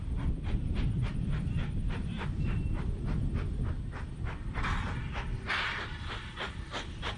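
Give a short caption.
Hunslet tank steam locomotive working along the line.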